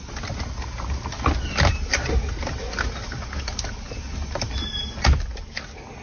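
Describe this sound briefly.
Scattered clicks and knocks of hands working plastic centre-console trim and a dash switch panel.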